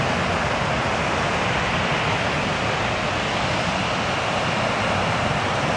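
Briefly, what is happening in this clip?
Ocean surf breaking and washing up a sandy beach, a steady wash of noise, with wind rumbling on the microphone.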